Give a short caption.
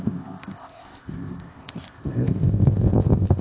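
Ice hockey stick blade clicking and scraping on asphalt during stickhandling, with many sharp irregular clicks over bursts of low rumbling noise.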